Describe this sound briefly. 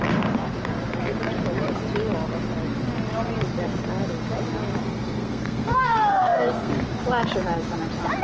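Young children's voices calling out.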